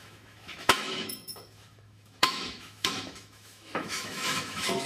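Hard knocks and scraping as a porcelain toilet is worked loose from the floor: three sharp knocks in the first three seconds, then a stretch of rough scraping near the end.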